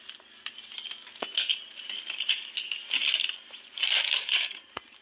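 Coconut-frond leaflets rustling and crackling as they are folded and woven by hand, in short scratchy bursts with a few sharp clicks.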